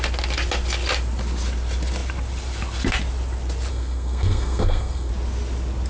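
A plastic bottle being handled: a quick run of small clicks and crinkles as its screw cap is turned back on, a sharp click a couple of seconds later, then two dull knocks against the table about four seconds in.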